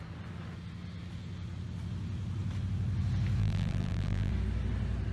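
Ford F-150 pickup's engine idling steadily, growing louder up to about the middle and then easing off slightly.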